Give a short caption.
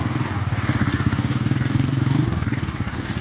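The twin Pratt & Whitney PW127 turboprop engines and propellers of an ATR 72-600 run at takeoff power as the airliner climbs away, giving a steady low propeller drone.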